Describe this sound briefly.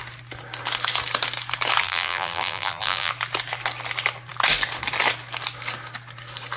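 Crinkly wrapper of a hockey card pack being handled and torn open by hand.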